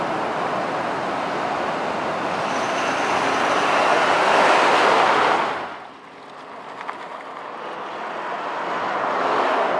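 2020 Ford Super Duty F-250 pickup truck driving on an asphalt road: a rushing tyre and road noise that swells, drops away suddenly a little after halfway, then builds again as the truck comes close.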